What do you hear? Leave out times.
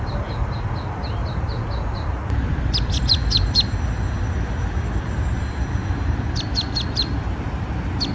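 Ducklings peeping.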